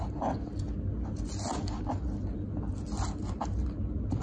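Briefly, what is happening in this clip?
Chef's knife cutting scallions into short lengths on a plastic cutting board: about eight crisp, irregularly spaced chops, each a crunch of the stalks ending in a knock of the blade on the board.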